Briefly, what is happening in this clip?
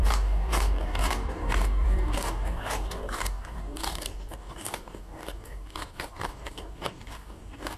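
Close-up crunching and chewing of raw water spinach stalks.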